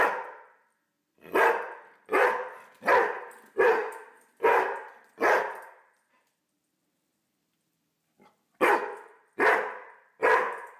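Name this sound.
dog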